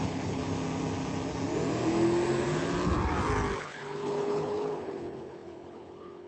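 Drag race cars running a pass at full throttle, engines rising in pitch and loudest about one and a half to two and a half seconds in. The deep low end cuts off suddenly near three and a half seconds in, leaving a quieter engine drone.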